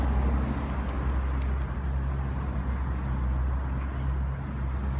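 Road traffic: a car going by on the street, over a steady low rumble.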